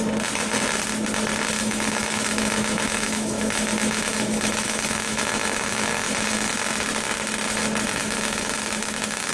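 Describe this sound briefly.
Electric arc welding on steel.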